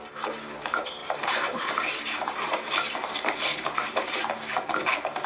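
Busy clattering of light objects: a dense run of quick knocks and clicks, like plastic cups being handled.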